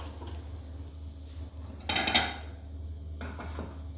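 Eggs boiling in water in a steel pot on a gas stove, with a short, loud metallic clatter of pots about two seconds in.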